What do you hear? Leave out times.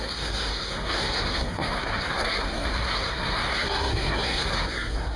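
Small ground-spinner firework ('Bienchen') hissing and fizzing as it spins and throws sparks.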